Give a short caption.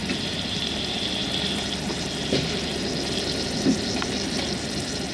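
Steady hiss of steam from a miniature live-steam locomotive modelled on LMS Royal Scot 46103, standing in steam.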